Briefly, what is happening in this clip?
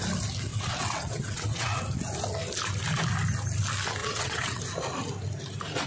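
Dry sand-cement chunk dipped into a bowl of water, the water fizzing and crackling as it soaks into the chunk, while loose powder streams off into the water.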